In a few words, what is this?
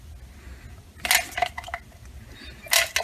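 caulk tube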